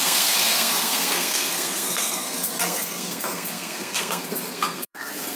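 Chicken, onion and masala sizzling in a stainless steel kadai with a little water just poured in, the hiss strongest at the start, while a steel ladle stirs and scrapes the pan with a few metal-on-metal clicks.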